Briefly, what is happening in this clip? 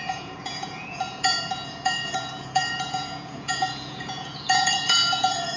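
Several cowbells worn by cows clank irregularly and keep ringing as the animals move their heads.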